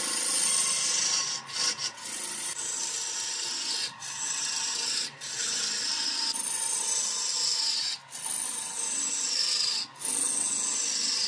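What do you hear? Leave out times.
A gouge cutting a wooden cylinder spinning on a wood lathe, sending off a stream of shavings.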